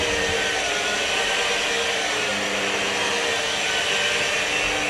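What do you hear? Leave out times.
Electric rotary polisher running a wool cutting pad with cutting compound over a car's painted hood: a steady motor whine whose pitch wavers slightly as the pad is pressed and moved over the panel.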